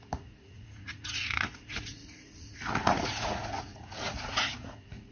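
Paper rustling and sliding as a picture-book page is turned: a short rustle about a second in, then a longer one about three seconds in.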